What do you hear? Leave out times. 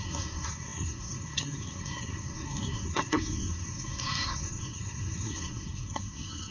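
Insects trilling in one steady, unbroken high tone.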